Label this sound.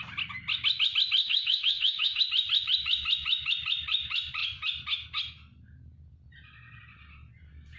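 bulbul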